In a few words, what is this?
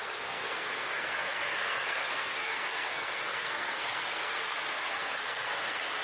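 model train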